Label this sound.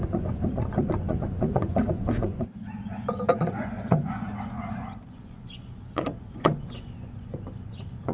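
hand tools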